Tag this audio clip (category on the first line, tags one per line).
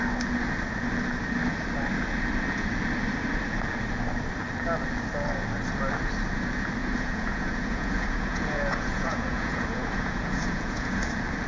Soundscapes > Nature
Dendrophone
weather-data
nature
field-recording
alice-holt-forest
data-to-sound
modified-soundscape
natural-soundscape
soundscape
artistic-intervention
phenological-recording
raspberry-pi
sound-installation